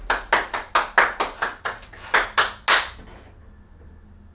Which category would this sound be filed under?
Sound effects > Human sounds and actions